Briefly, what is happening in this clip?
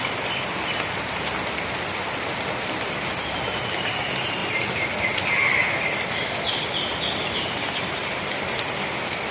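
Steady rain falling on tree and shrub leaves, a constant even patter. A bird gives short falling calls now and then over the rain.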